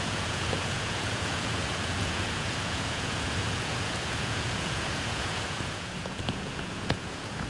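Steady rain falling on a creek's surface and the leaves around it: an even hiss, with a few single drops standing out sharply near the end.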